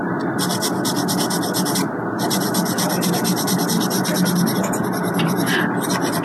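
AnB Eagle drawing pencil shading on paper in quick, closely repeated strokes, a faint steady scratching.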